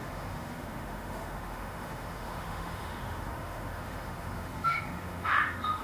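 A dog barking three times in quick succession, starting a little past halfway through, over a steady low background rumble.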